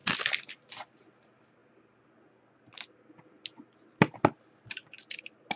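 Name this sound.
shrink wrap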